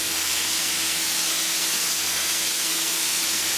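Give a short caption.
High-pressure dry ice blasting nozzle hissing steadily and loudly as it strips old paint from a ceiling, with a faint low hum underneath.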